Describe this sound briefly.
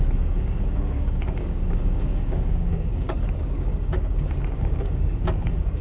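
Mercedes Actros truck's diesel engine running as a steady low rumble, heard from inside the cab while the truck moves slowly, with occasional faint knocks and creaks.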